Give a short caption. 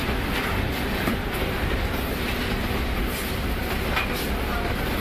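A steady low mechanical rumble, with scattered rustles and snaps from cardboard cartons and plastic strapping being pulled open and handled.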